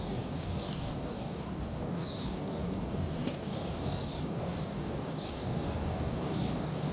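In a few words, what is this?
bird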